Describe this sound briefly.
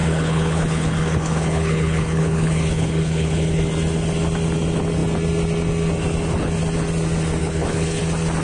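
Speedboat engine running at a steady pitch, heard from on board, over the rush of water against the hull.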